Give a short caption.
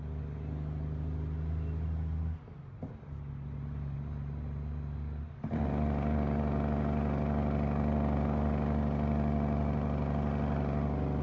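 Western Star truck's diesel engine running steadily under way, heard from inside the cab.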